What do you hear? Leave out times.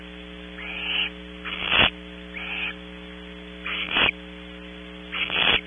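Barn owl owlets hissing.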